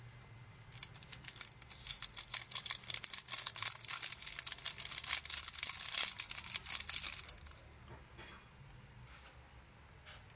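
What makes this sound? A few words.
frying food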